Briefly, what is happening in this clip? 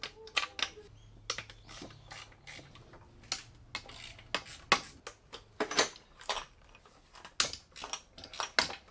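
Hand tools and metal fittings clicking and clinking irregularly in a car's engine bay as the throttle cable is worked loose from the throttle body.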